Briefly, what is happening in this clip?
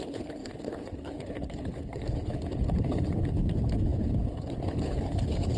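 Mountain bike riding over loose volcanic gravel and lava rock: tyres crunching and the bike rattling.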